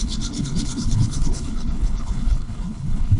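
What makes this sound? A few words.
drawing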